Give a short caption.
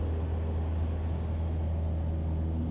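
Cessna 150's Continental O-200 four-cylinder engine and propeller running steadily, heard from inside the cabin as a loud, deep drone.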